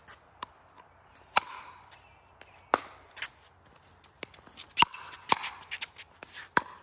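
Pickleball rally: sharp pops of the hard plastic ball struck by paddles, about every one to two seconds, with quieter ticks between them.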